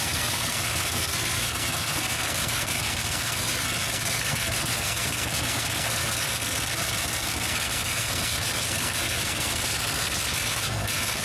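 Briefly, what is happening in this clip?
Bristol Hercules fourteen-cylinder, double-row sleeve-valve radial aircraft engine running steadily on a test stand, its propeller turning.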